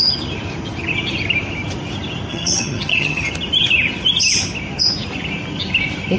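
Small birds chirping, a run of short high chirps and twitters, the sharpest about four and a half seconds in, over a steady background hiss.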